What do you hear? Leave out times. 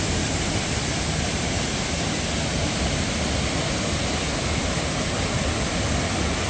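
Small waterfall cascading over stepped rock ledges into a pool, a steady rushing of water.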